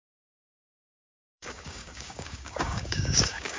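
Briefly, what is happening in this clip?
Hurried footsteps through grass and brush.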